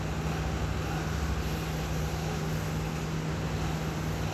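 Steady low hum with an even hiss throughout, with no distinct events.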